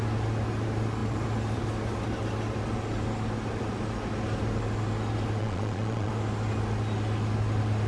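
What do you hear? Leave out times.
Steady low machine hum with a constant pitch, over a background hiss.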